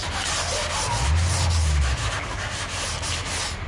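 Scotch-Brite pad scrubbing a wet, soapy plastic door panel in small circles with gritty bleach cleanser, a steady rubbing hiss as it works off sun-damaged plastic. A low hum comes in for about a second near the middle.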